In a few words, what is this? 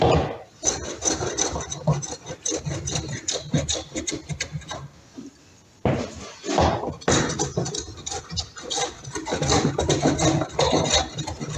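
hand plane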